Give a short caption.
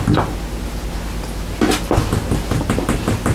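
Three-week-old puppies nursing.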